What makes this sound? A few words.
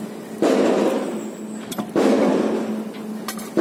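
shovel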